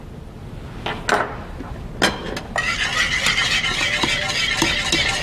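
Metal tongs and a knife clinking against ceramic plates while slices of pot roast are served: two sharp clinks in the first half, then a steady hiss with scattered small clicks from about three seconds in.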